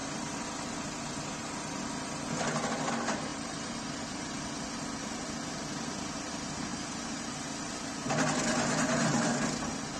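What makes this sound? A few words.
wood chipper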